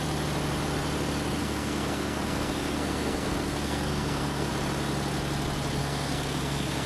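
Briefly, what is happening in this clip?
Truck engine running at a steady pitch.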